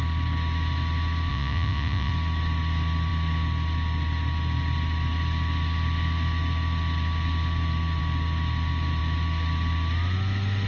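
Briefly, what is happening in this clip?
Electric motor and propeller of a Skywalker 1900mm FPV plane running at a steady pitch.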